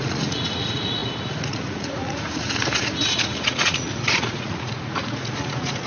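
Outdoor ambience: a steady low rumble, with dry leaves crackling under a small monkey's steps around the middle and a few high chirps.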